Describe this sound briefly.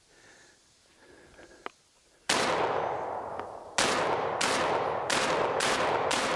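Six shots from a Benelli M4 tactical 12-gauge semi-automatic shotgun: one.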